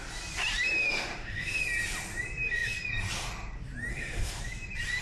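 A group of birds calling in a steady chatter of short, repeated chirping notes.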